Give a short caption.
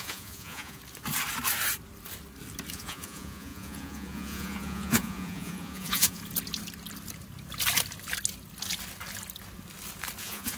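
Hands splashing and scooping in a shallow pool of muddy water while grabbing eels, with small splashes, drips and scattered scraping clicks.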